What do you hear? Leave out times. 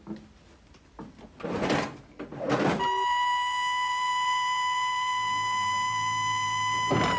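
A few scattered knocks and clatter.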